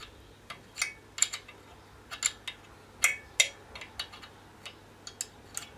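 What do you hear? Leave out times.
Steel open-ended spanner clicking and clinking against the tappet locking nut and rocker of a BSA A65 Spitfire engine as the nut is tightened to lock in the valve clearance.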